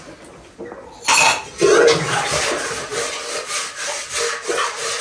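A man coughs once, sharply, about a second in, from a cold and sore throat; quieter small eating sounds follow.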